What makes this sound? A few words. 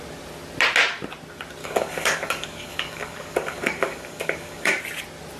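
measuring spoon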